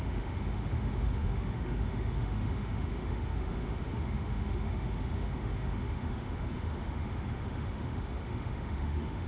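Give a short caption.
Road and engine noise inside a moving car's cabin.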